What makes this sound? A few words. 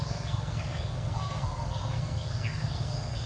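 birds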